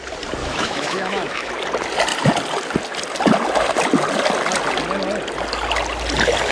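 Shallow river water rushing and gurgling over stones close to the microphone, with splashing at the surface.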